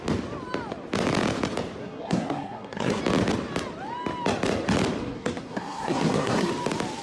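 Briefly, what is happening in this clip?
Fireworks going off in quick succession: a dense run of bangs and crackles. Over them come many short, high calls that rise and fall, from people.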